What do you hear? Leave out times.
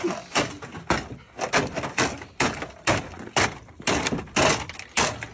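Work boots stomping repeatedly on a stripped Dodge Neon's dashboard and instrument-cluster circuit board, breaking the plastic.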